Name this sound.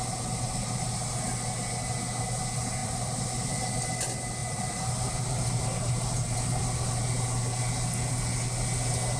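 motor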